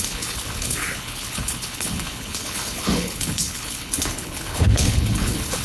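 A rice paper and egg wrap frying in oil in a nonstick pan, crackling with scattered small pops. A dull thump sounds about four and a half seconds in.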